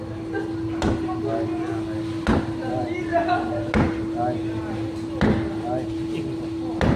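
A mallet striking the spine of a large knife five times, about a second and a half apart, driving the blade through the bone of a giant grouper's carcass.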